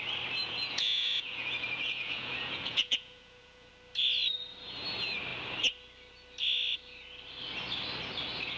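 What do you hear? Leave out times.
Songbirds chirping and singing in the surrounding trees: a busy chorus of high-pitched calls, with many short falling chirps.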